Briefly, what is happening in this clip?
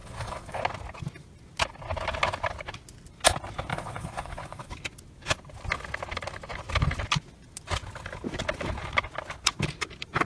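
Hands reassembling a plastic battery-charger housing.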